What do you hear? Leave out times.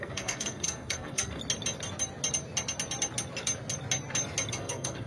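Rapid, irregular metallic clicking and jingling from a bull akhara rig, as a yoked pair of bulls drags the beam and spoked wheel around the central post. A low crowd murmur runs underneath.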